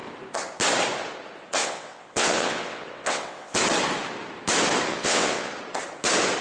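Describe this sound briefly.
A 61-shot Allevi firework battery with 25–30 mm tubes firing shot after shot, its shells launching and bursting.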